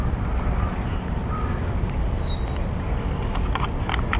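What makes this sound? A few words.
outdoor ambience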